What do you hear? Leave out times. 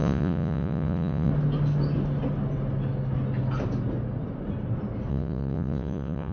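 Electric commuter train slowing into a station, heard from inside the car.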